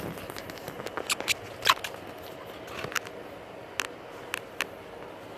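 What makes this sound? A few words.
handling noise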